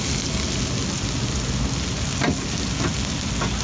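Chopped onions sizzling in oil on a flat griddle, a steady frying hiss. A sharp knock about two and a half seconds in, with a couple of lighter knocks after it, as the onions are worked on the griddle.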